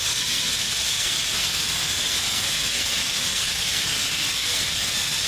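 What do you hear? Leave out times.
Steady outdoor background noise: a constant hiss with a low rumble underneath, unchanging throughout, with no distinct calls or knocks.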